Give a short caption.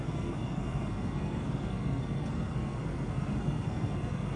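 Steady low engine drone of fire apparatus idling at the scene, even and unbroken throughout.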